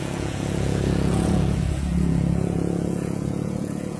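A road vehicle's engine passing close by, swelling to its loudest about one and a half seconds in and easing off toward the end.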